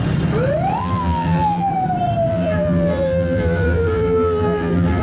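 A vehicle siren gives a single wail: it rises quickly about half a second in, then falls slowly for about four seconds and stops, over steady street traffic noise.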